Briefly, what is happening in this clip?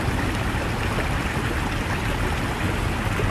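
Heavy mountain stream flowing in a steady, unbroken rush of water.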